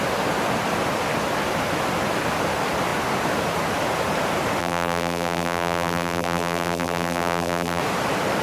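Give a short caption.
Water pouring over a small concrete weir into an irrigation canal: a steady, even rushing of falling water that doesn't change.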